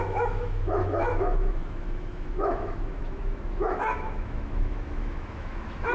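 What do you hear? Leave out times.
A dog barking repeatedly, short barks in bouts with pauses between them, over a steady low city hum.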